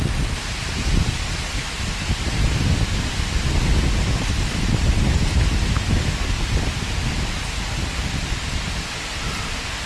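Wind buffeting the microphone: an uneven low rumble that swells after the start, is strongest in the middle and eases near the end.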